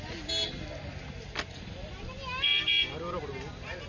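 A vehicle horn gives two short toots about two and a half seconds in, over a steady low rumble and voices.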